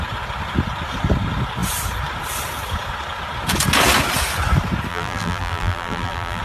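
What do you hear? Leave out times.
Heavy truck rumbling through blowing snow, with wind buffeting the microphone.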